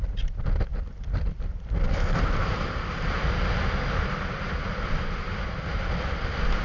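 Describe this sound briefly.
Gusty wind buffeting the camera's microphone: a loud, low rumble that rises and falls.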